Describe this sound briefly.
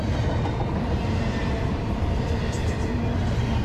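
Double-stack intermodal freight train's well cars rolling past at speed: a loud, steady rumble of steel wheels on rail, with thin high squealing from the wheels over it.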